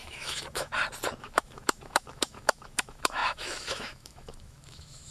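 Wet lip-smacking and chewing from a person eating cooked octopus: sharp smacks about three a second, with a short lull a little past the middle, and breathy mouth and nose noise between them.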